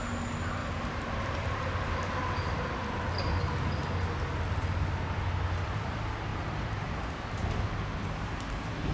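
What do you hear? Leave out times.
Steady outdoor city ambience: a low, continuous traffic rumble.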